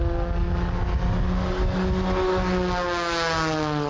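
Aerobatic propeller plane making a low, fast pass: a steady engine and propeller drone that grows brighter near the closest point, about three and a half seconds in, then falls in pitch as it moves away. Wind rumbles on the microphone underneath.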